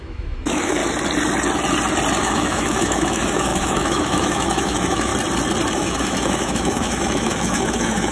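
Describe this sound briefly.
Water jetting from a hose's spray nozzle into a plastic cattle water bucket as it is refilled.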